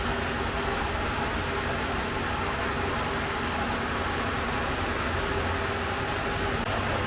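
A steady mechanical drone of the bakery's running machinery: an even rush with a low hum underneath and no distinct knocks or pauses.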